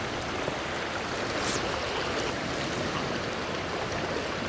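Steady, even rush of a shallow, riffled stream flowing.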